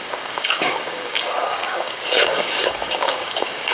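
A person chewing food, with a few sharp clicks of a utensil against a plastic food container, one of them right at the end.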